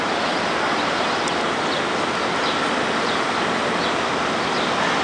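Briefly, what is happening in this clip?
Steady even roar of city traffic heard from a rooftop, with a few faint, short high chirps scattered through it.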